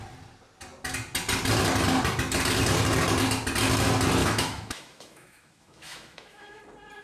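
Chevrolet Silverado's 5.3-litre V8 running loud for about four seconds, then dropping away to a much quieter background about five seconds in.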